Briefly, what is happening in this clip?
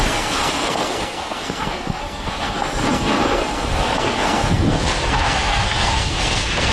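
Wind rushing over the microphone of a camera carried down a ski slope, mixed with the scrape of snow under the moving rider.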